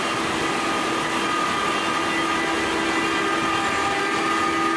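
Class 146 electric locomotive hauling a double-deck passenger train, rolling slowly into the platform with a steady whine of several tones over a low rumble, growing slightly louder as it nears.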